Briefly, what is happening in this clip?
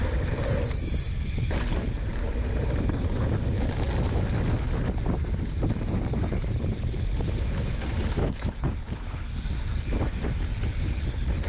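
Wind buffeting the camera microphone over the rolling noise of a YT Jeffsy 29 mountain bike's tyres on a fast dirt trail descent.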